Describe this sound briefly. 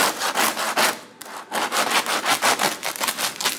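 A knife sawing back and forth through the crust of a freshly baked sourdough loaf.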